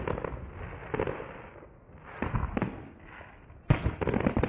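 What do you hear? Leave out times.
Aerial firework shells bursting in a fast series of sharp bangs, often several close together, each trailing off in a rumbling echo.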